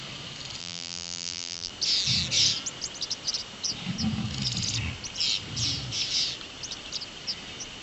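African bush ambience: a steady high insect drone with birds chirping in short bursts, and a few short low sounds in between.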